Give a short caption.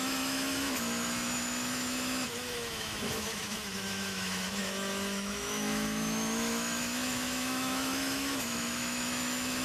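Caterham race car's 2.3 Cosworth engine at racing speed, heard onboard in the open cockpit over a steady hiss of wind and road noise. The engine note climbs through the gears, holds nearly steady on the straight.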